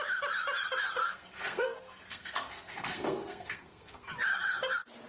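Cat splashing and struggling in a filled bathtub, the water sloshing, with shrill, pulsing cries over it at the start and again near the end. It cuts off abruptly shortly before the end.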